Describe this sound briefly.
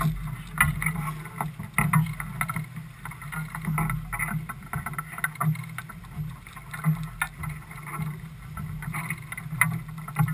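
Motor yacht's engine running steadily on the water, with wind and water noise and occasional sharp knocks.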